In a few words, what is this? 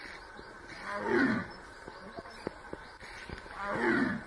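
tiger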